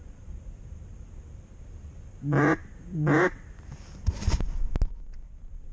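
Two loud, nasal mallard quacks blown on a handheld duck call, a second or so apart, to work ducks the hunter has just heard. They are followed by a few sharp knocks and rustles near the microphone.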